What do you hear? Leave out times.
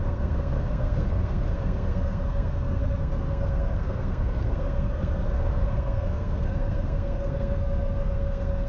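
Volvo semi-truck running steadily at road speed: a continuous low engine drone with a steady hum and a constant haze of tyre and road noise, no change in pace.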